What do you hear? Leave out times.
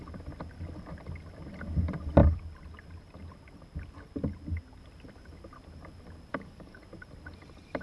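Small waves lapping and crackling against a plastic sit-on-top fishing kayak's hull.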